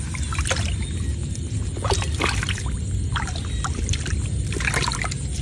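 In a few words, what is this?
water splashing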